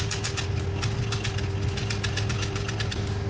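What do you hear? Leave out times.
Chef's knife rapidly chopping curly parsley on a bamboo cutting board.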